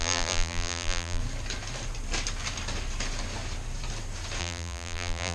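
Crumpled newspaper packing rustling and crinkling in a quick, irregular run of crackles as it is pulled out of a cardboard box and handled.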